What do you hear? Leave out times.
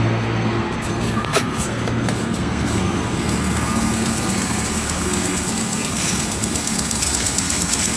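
Rotating impact sprinklers spraying water across a concrete roof.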